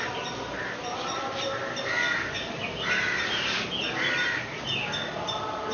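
Crows cawing again and again, with small birds chirping faintly.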